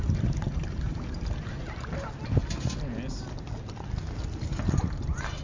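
Water from a park drinking fountain running into a stainless steel dog bowl. A thin, steady, high-pitched whistle lasts about a second and a half, starting a little after three and a half seconds in.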